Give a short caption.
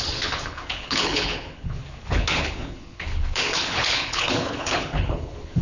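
Irregular knocks, taps and scraping from hand work on the panelled walls of an empty truck box body, as old fittings are pulled and worked off the wall.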